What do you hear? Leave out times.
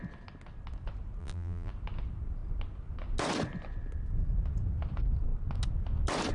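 AR-15 rifle firing 5.56 NATO rounds.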